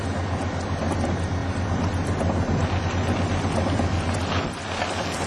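Strong wind buffeting the microphone: a steady low rumble and rushing noise that eases briefly about four and a half seconds in, with faint scattered ticks.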